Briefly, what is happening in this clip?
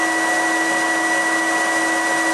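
Fume extraction filter unit of a CO2 laser cutter running loud and steady: a constant high whine over a hiss.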